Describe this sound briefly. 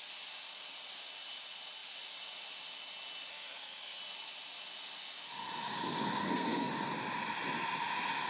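Panavia Tornado's twin RB199 jet engines idling on the ground with a steady high-pitched whine.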